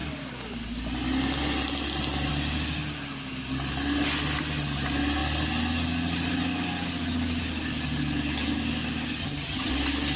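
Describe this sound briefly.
Caterpillar D6R XL bulldozer's diesel engine working hard, its pitch sagging and picking up again several times as the blade pushes against a large tree.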